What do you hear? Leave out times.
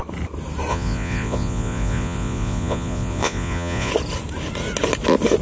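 Meat cleaver chopping raw chicken feet on a wooden chopping board.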